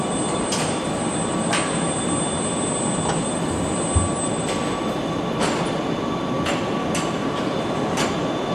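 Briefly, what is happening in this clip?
Car-factory assembly-line noise.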